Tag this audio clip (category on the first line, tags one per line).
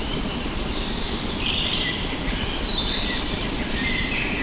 Soundscapes > Nature
modified-soundscape
raspberry-pi